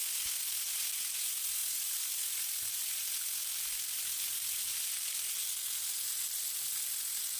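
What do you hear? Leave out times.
Rohu fish steaks shallow-frying in mustard oil in a frying pan.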